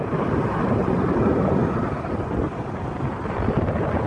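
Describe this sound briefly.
Outdoor street noise at night: wind on the phone's microphone over the noise of traffic.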